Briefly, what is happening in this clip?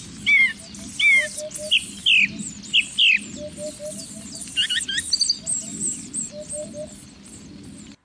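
Eurasian hoopoe calling its soft, low 'oop-oop-oop', short groups of three or four notes repeated all through.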